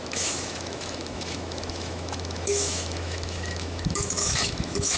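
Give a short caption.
A metal utensil scraping and clinking against a metal mixing bowl as sugar-coated apple slices are spooned out into a pie crust.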